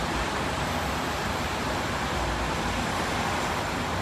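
Steady low rumble with an even hiss of background noise, with no distinct events.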